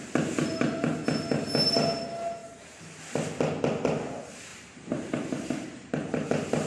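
Hand scraping and scrubbing across a marble floor slab: rapid scraping strokes in about four bouts, each starting sharply and fading off.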